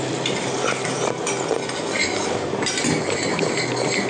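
Coconut milk bubbling as it simmers in a small stainless-steel pan over a low gas flame, with a metal spoon stirring it and clicking against the pan several times.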